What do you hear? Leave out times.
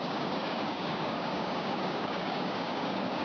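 Chicken-feet blanching machine running: a steady, even rushing noise from the machine and its steaming hot-water tank, with no breaks or distinct knocks.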